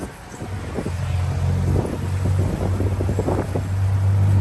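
Tuk tuk engine running, a steady low hum that grows louder about a second in, with wind buffeting the microphone.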